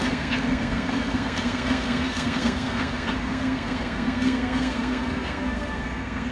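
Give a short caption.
Trains passing on the tracks.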